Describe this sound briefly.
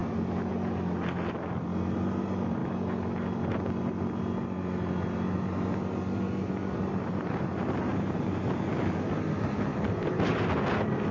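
ATV engine running under way on a dirt track.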